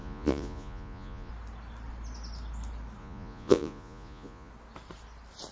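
Two sharp wooden knocks, about three seconds apart, from handling logs and the axe at a chopping block, the second the louder, with a few fainter knocks after it. A bird chirps briefly between them over a low steady rumble.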